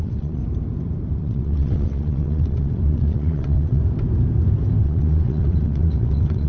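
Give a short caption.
Cabin roar of an Airbus A330-300 landing, heard from a seat behind the wing.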